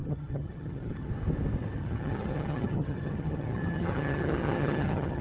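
Bell 412EP helicopter flying past low: the fast beat of its four-bladed main rotor under the steady whine of its twin turbine engines, growing louder over the first couple of seconds and then holding.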